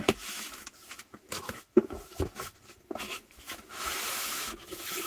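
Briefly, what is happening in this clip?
Cardboard packaging being handled and opened: scattered light taps and scrapes on the box.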